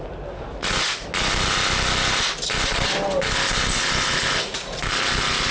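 Modified, hopped-up airsoft rifle with a Nexxus mechanical HPA engine firing full auto, rated at about 40 BBs per second. It is loud and runs in long strings starting about half a second in, with a few brief pauses between them.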